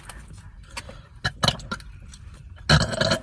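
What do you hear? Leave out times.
A person burping.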